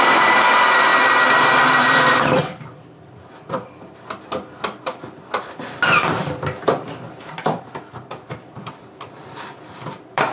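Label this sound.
drill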